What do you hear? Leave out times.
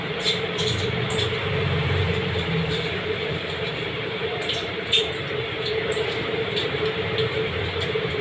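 Close-miked eating of rice, dal and curry: a stream of small chewing and mouth clicks and smacks over a steady hum.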